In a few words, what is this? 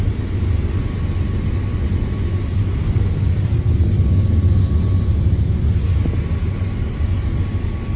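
combine harvester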